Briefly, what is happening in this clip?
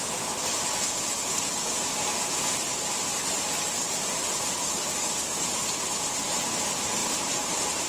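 Heavy rain pouring down into a swimming pool, a dense, steady hiss of drops striking the water.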